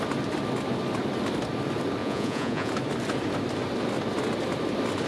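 Airliner cabin noise during landing: a steady, loud rumble of engines and rushing air, with scattered light rattles.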